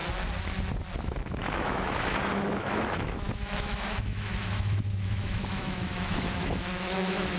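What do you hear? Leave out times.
A quadcopter drone's motors and propellers running in flight, heard from the camera on the drone, with wind buffeting the microphone.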